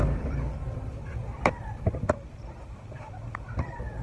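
Kitchen knife slicing a ripe papaya on a cutting board, with about six sharp knocks as the blade cuts through and strikes the board, the loudest under two seconds in.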